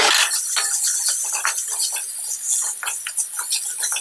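Onion, lentils and spice powder frying in a little oil in a metal pan while a wooden spatula stirs them: a faint, irregular crackling with scattered ticks, the sharpest tick near the end.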